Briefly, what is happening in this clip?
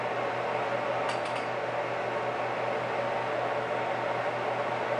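Steady fan-like drone with a low hum underneath from a powered-up CNC lathe standing with its spindle stopped.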